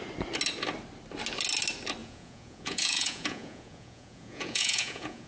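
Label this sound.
ratchet wrench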